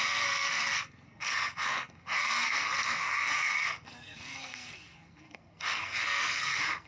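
Electric drive motors of a Huina remote-control model excavator whining in several bursts as the boom and bucket are worked, each burst stopping sharply, with short pauses between.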